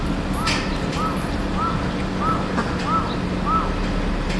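A short animal call repeated seven times at an even pace, about one and a half calls a second: brief high notes that rise and fall in pitch.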